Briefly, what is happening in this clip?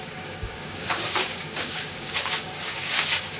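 Cooking utensils and dishes clinking and clattering over a steady hiss of oil deep-frying.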